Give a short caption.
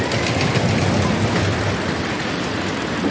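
Theme-park ambience.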